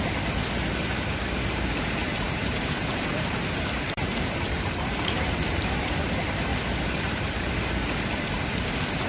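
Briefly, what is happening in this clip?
Swimming-pool water splashing and trickling in a steady, even rush, with no single splash standing out.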